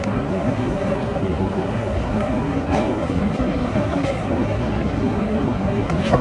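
Veteran boat's engine idling steadily while moored, with a couple of short knocks about two and a half seconds in and near the end.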